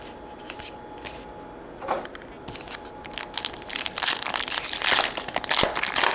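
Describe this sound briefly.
Foil wrapper of a trading card pack crinkling and tearing as it is opened by hand: a few light rustles.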